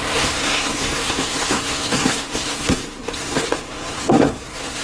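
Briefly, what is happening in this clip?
Thin plastic carrier bags rustling and crinkling as shopping bags are set down and rummaged through, with a few sharper sounds among the rustle.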